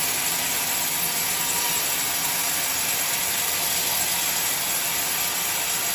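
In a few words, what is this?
band sawmill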